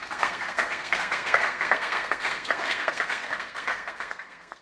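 Small audience applauding with many hands clapping, thinning out near the end.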